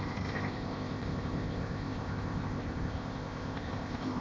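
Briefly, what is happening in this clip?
Engine of a motorcycle-type all-terrain vehicle (Kirov SR-21 motovezdekhod) running steadily under way.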